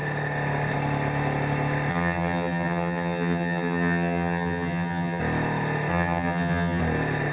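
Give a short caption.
Motorcycle engine heard from on the bike while riding mountain bends, its note repeatedly climbing as it accelerates and dropping back several times, with steady wind and road noise underneath.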